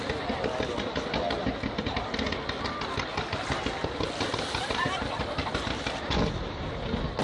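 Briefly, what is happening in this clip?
Fireworks display: a continuous run of aerial shell bursts and crackling reports.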